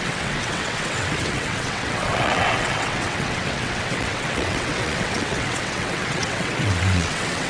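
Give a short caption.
Steady rain ambience, a continuous even patter.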